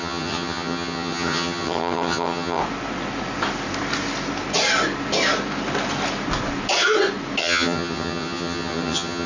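A person coughing several times from about four and a half seconds in, loud sudden coughs over a steady low hum, with a few short soft sounds a couple of seconds earlier.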